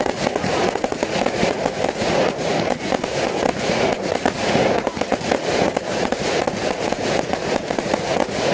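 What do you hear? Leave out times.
Fireworks batteries firing in quick succession: a dense, unbroken run of bangs and crackling from aerial bursts.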